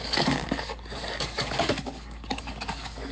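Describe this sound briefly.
Cardboard USPS Priority Mail flat rate box being torn open at one end, with irregular tearing, crinkling and scraping of cardboard and a few sharp clicks.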